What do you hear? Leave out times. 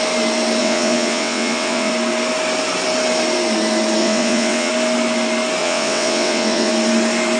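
Upright vacuum cleaner running on carpet: a steady motor whine and suction hiss, the lower hum shifting slightly as it is pushed and pulled across the pile.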